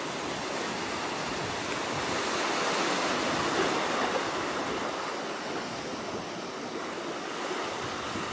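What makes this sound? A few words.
ocean waves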